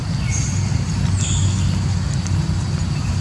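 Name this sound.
animal calls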